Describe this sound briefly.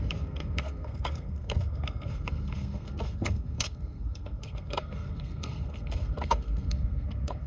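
Metal chainsaw chain links clicking and clinking at an irregular pace as the chain is worked onto the bar and sprocket with a screwdriver, with the screwdriver scraping and tapping against the metal. A steady low rumble runs underneath.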